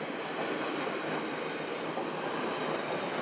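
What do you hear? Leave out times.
Container freight train's wagons rolling past at speed, a steady rumble of wheels on rail with a few sharp clicks as wheels cross rail joints.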